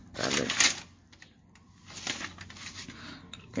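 Two short bursts of rustling handling noise about two seconds apart, near quiet between them; a man's voice starts at the very end.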